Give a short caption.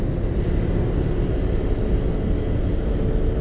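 Motorcycle engine running at a steady cruise, its note rising and falling slightly, with wind rushing over the rider's microphone.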